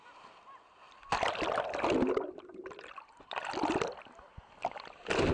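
Wave-pool wave breaking over the microphone at the water's surface: loud rushing and splashing in about three surges, starting about a second in, with the microphone briefly going under near the end.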